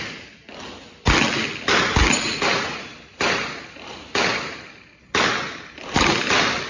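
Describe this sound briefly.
Gunshots from a Smith & Wesson 929 Jerry Miculek 9mm revolver. They come in a long, uneven string of single shots and quick pairs, each a sharp crack with a fading echo, with brief pauses between groups.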